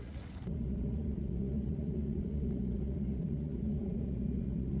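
A steady low rumble that comes in suddenly under a second in and then holds level.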